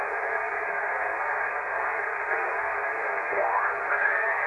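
HF amateur radio transceiver receiving the 20 m band in single sideband: steady static hiss, cut off above about 2.5 kHz, with faint steady tones. About three and a half seconds in, a whistling tone rises quickly in pitch as the tuning knob is turned, a signal sweeping through the receiver's passband.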